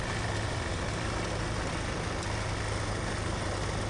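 Motorcycle engine running steadily while riding, a constant low drone.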